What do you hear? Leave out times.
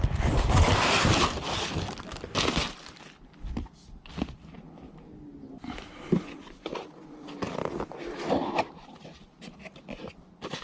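Cardboard packaging being torn and ripped open by hand, with crinkling and rustling of the packing, in two long stretches.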